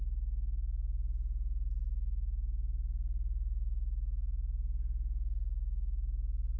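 Pipe organ holding a very deep, steady low note from the pedal range, with a few quieter overtones above it. It is released right at the end and dies away into the hall's reverberation.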